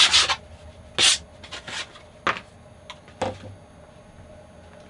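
A hand pad rubbed hard over freshly CNC-cut MDF, buffing the torn fibres off the cut edges, with a last rough stroke about a second in. A few light knocks follow as the MDF pieces are handled and set down.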